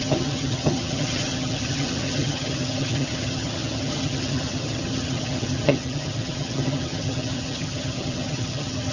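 Diced onion, celery, carrot and bell peppers sizzling steadily in vegetable oil in a skillet as they are stirred with a wooden spoon, with a few light knocks of the spoon against the pan.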